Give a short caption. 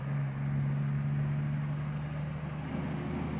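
Diesel engine of a Kenworth logging truck, loaded with logs, pulling away and accelerating.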